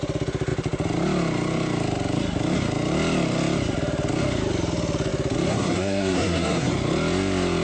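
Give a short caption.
Dirt bike engine running and revved up and down again and again on a steep, rocky climb.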